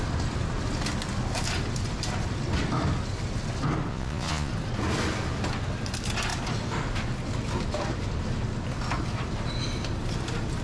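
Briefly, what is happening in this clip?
Steady low background hum with scattered light clicks and knocks from clear plastic food containers and fruit being handled.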